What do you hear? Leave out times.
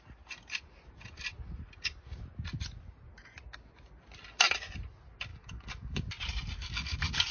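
Screwdriver and small stainless steel bolts clicking and scraping against a stainless tray door, hinge and air-mixer fitting as the bolts are turned in by hand.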